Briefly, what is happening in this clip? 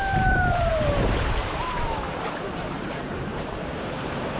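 Low surf washing onto a beach, with wind rumbling on the microphone.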